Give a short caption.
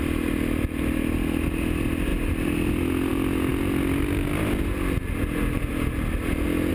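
KTM 625 SXC enduro motorcycle's single-cylinder four-stroke engine pulling along a dirt track, heard from a handlebar-mounted camera.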